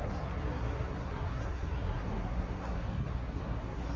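Steady low rumble of city traffic, with a few short, high bird chirps now and then.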